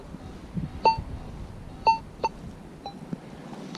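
AKA Signum MFD metal detector giving short, repeated high target beeps, about one per sweep of the coil and sometimes doubled, with a single lower tone right at the start. The detector is hitting an aluminum target buried about 6 inches deep in black sand.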